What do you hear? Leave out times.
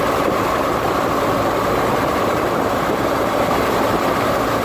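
Motorcycle engine running at steady cruising speed, mixed with the constant rush of wind over the microphone.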